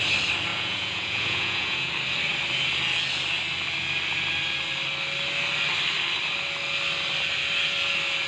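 Handheld power grinder working a granite countertop slab, running steadily under load throughout.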